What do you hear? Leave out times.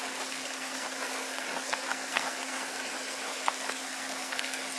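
A goat chewing and crunching cucumber chunks, with wet, irregular crunches and clicks. A steady low hum runs underneath.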